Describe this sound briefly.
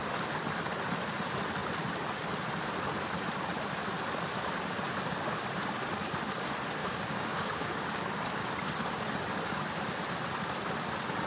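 Water of a partly frozen river with icicles running steadily, a constant even rush of flowing water.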